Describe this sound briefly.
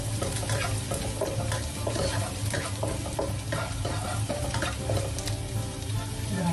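Chopped shallots and ginger sizzling in hot oil in a wok, with a spatula scraping and tapping the pan many times as they are stirred.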